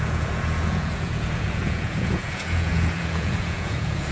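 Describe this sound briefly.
Diesel engine of an Escorts pick-and-carry crane running steadily.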